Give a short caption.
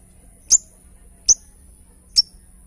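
Lovebird giving its 'ngetik' (typing) call: short, sharp single chirps. They come irregularly.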